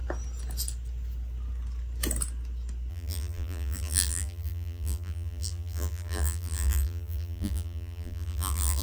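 Scattered soft clicks and rustles of a crochet hook pulling t-shirt yarn through slip stitches, with the metal swivel clasp on the strap clinking now and then, over a low steady hum.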